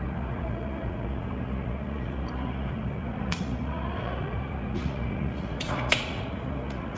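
Aluminium drink can opened by its pull tab: a sharp crack about five and a half seconds in, then a short fizzing hiss as the gas escapes, with a few lighter clicks of the tab before and after, over a steady background hum.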